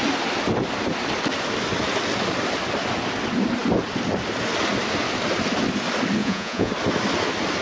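Wind buffeting the microphone over small waves washing against rocks: a steady rush of noise, with a few brief bumps.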